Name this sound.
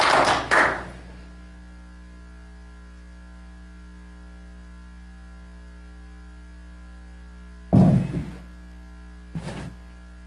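clapping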